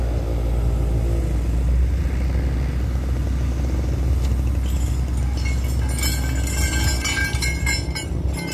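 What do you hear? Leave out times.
Excavator's diesel engine running steadily.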